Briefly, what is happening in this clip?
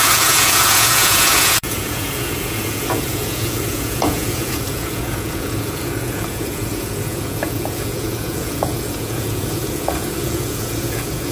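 Ginger-garlic paste and cumin seeds sizzling in hot oil in a non-stick kadai, stirred with a wooden spatula.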